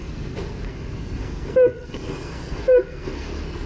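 A dog barks twice, two short, sharp barks about a second apart, over a steady background rumble.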